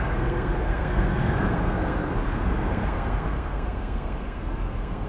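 Airbus A380-861's four Engine Alliance GP7200 turbofans at taxi power as the airliner rolls slowly past: a steady low rumble with a faint high whine that fades out about halfway through.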